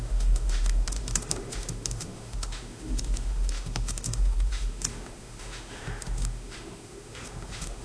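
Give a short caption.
Typing on a computer keyboard.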